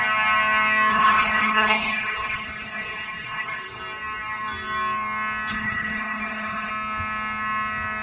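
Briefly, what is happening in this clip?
Simplex fire alarm horns sounding together in a continuous steady blare during an alarm test.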